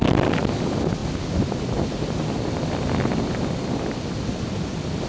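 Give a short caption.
Airflow rushing over the microphone of a camera mounted on an unpowered RC slope glider in flight.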